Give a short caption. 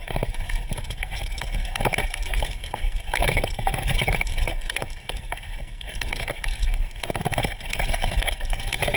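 Mountain bike rattling and clattering as its tyres crunch over loose rock and gravel on a fast descent, with a steady low rumble underneath.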